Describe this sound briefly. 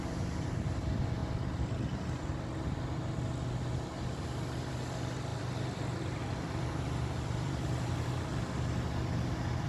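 An engine running steadily.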